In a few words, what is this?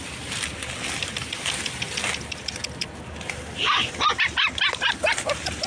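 puppy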